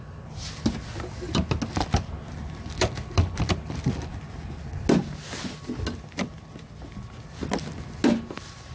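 Plastic wrapping crinkling as hands handle a wrapped street-light fixture, with scattered small clicks and knocks against its housing. Two sharper knocks stand out, about four and a half seconds in and near the end.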